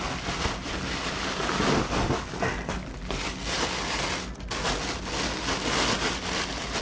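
Bubble wrap and a thin plastic bag crinkling and rustling as they are pulled open and off by hand. The crinkling is uneven, with short pauses about two and a half and four seconds in.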